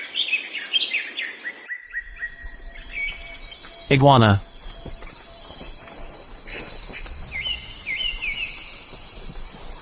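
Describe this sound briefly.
Outdoor nature ambience.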